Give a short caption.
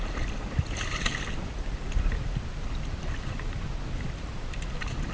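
A low, steady rush of wind and water around a sit-on kayak at sea.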